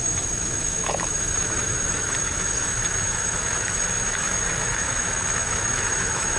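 N-gauge model Wamu 80000 covered freight wagons rolling past on track, a steady low rumble with faint irregular clicks as the wheels cross the rail joints. A brief squeak about a second in.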